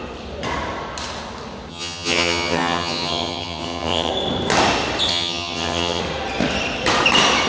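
Badminton rally: rackets striking the shuttlecock with sharp, irregularly spaced hits, echoing in a large hall, with short squeaks of court shoes on the floor between them.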